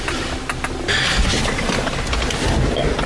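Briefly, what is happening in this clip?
Low-level rustling and handling noise with scattered light clicks and a couple of dull low thumps, as of someone moving about and handling loose parts inside a stripped car interior.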